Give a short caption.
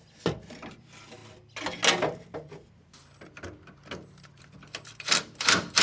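Scattered metal knocks and clanks from work on an old exhaust under a van.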